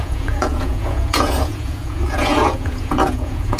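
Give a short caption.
Perforated steel spoon stirring and scraping onion paste frying in oil in an aluminium kadhai, with several sharp knocks of the spoon against the pan.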